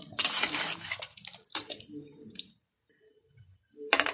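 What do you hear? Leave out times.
Metal perforated ladle stirring thick chicken gravy in a pot, wet sloshing and squelching.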